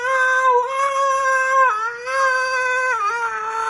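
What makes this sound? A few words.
singing voice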